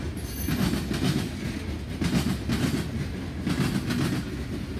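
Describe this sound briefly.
Freight train's tank cars and hopper rolling past close by, steel wheels clacking over rail joints in a repeating rhythm with a steady low rumble.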